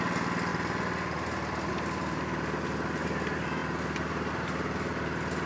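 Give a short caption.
Small single-cylinder petrol engine running steadily as it drives a mini cement mixer's drum through a belt and pulley.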